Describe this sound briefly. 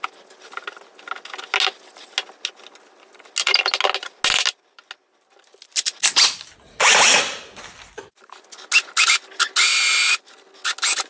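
Cordless drill boring an angled leg mortise into a wooden stool seat, run in a series of short bursts with pauses between them, some bursts with a high whine. Before the drilling starts there are only light clicks and taps of tools being handled.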